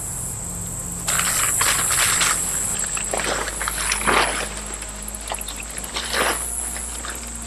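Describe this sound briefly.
Crickets and other evening insects chirping in a steady high, pulsing chorus.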